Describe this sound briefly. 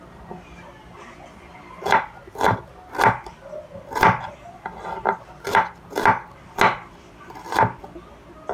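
Small knife cutting garlic and red onion on a wooden chopping board: sharp knocks of the blade against the board, coming irregularly, sometimes in quick runs of two or three.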